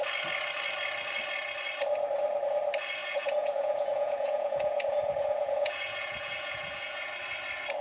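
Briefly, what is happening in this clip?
Electric gear motors of a radio-controlled toy excavator whining steadily as its boom, arm and tracks are driven. The whine switches abruptly back and forth between a lower, stronger tone and a higher, thinner one several times as different functions are worked.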